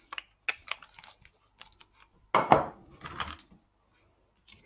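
Hands handling a card box and a glue bottle on a craft mat: light clicks and small paper rustles, a louder knock about two and a half seconds in, and a short rustle just after it.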